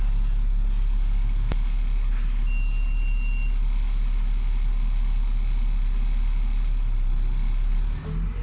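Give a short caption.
Volvo B7TL double-deck bus's 7.3-litre diesel engine heard from inside the bus.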